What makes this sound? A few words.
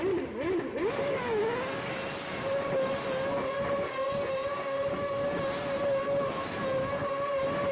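race car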